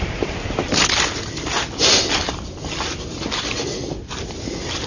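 Footsteps through fallen leaf litter on a woodland floor: a few rustling steps, clearest about one and two seconds in.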